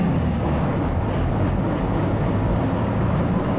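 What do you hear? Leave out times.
1996 Hino Blue Ribbon KC-RU1JJCA route bus running, its diesel engine and road noise heard from inside the cabin.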